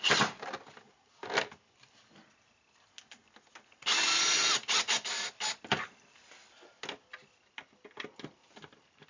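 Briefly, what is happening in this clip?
Cordless drill run in several short bursts.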